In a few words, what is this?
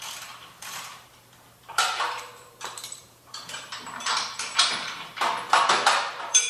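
ratchet wrench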